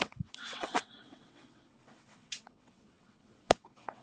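Handling noise from a phone being moved about: a burst of rustling with clicks at the start, then a sharp knock about three and a half seconds in followed by a few lighter clicks.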